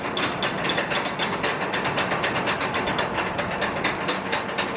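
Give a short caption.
Stand-up roller coaster train climbing its chain lift hill: a rapid, even clacking of the anti-rollback ratchet over the steady running noise of the lift chain.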